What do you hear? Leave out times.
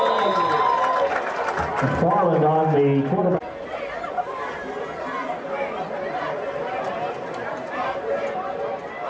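Spectators in football stadium stands chattering, many voices overlapping.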